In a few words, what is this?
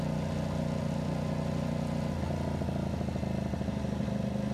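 motorcycle engine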